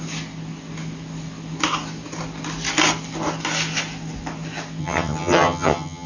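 Light wooden knocks and taps as plywood boat hull parts are handled and set down on a workbench, a few scattered strikes with the loudest near the end, over a steady low hum.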